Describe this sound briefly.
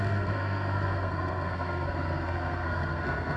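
Motorcycle engine running under way, heard from the bike itself, its revs dipping and climbing again several times through the bends, over steady wind and road noise.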